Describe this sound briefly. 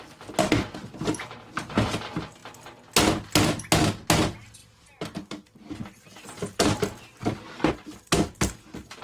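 A flat-head screwdriver being forced and levered at the lid seam of a small steel BillConch biometric gun safe: an irregular run of sharp metal clanks, knocks and scrapes as the blade bites, slips and the box shifts on the table.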